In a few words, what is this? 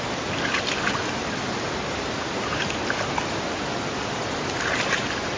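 ambient noise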